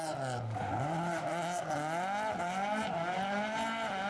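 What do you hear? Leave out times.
Opel Kadett C rally car's four-cylinder engine under hard acceleration, its pitch climbing through the gears and dropping sharply on the lifts and shifts, with a deep drop and re-climb as it slides through a hairpin. Tyres scrabble and squeal during the slide.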